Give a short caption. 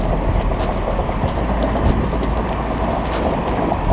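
Steady wind noise on the microphone over small waves lapping at the shore, with a few faint clicks from handling the fish and lure.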